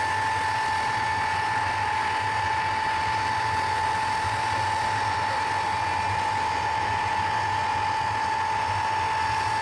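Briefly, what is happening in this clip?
Ilyushin Il-62 jet airliner's turbines running with a steady high whine over a broad rush, holding one pitch throughout while the aircraft stands still.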